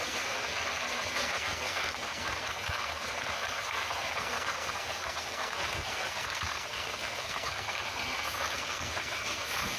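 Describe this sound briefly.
Express passenger train running at speed, heard from an open doorway of a coach. The wheels on the rails and the rushing air make a steady loud rumble.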